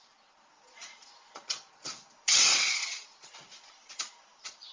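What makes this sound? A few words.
electric screwdriver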